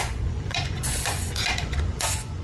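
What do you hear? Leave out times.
Canon Demi EE17 half-frame camera's exposed shutter mechanism being worked by hand: a string of sharp, irregular small metal clicks, some drawn out into short scraping rasps.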